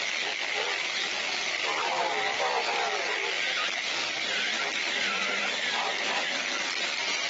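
Handheld electric polisher with a foam pad running steadily as it buffs the cured epoxy resin surface, a steady whine over a rushing hiss, with the pitch wavering as the pad is pressed and moved; it cuts off suddenly just before the end.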